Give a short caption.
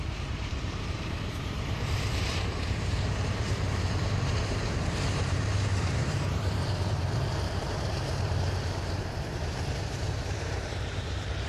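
Freight train of autorack cars and double-stack container cars rolling past, steel wheels on the rails making a steady low rumble.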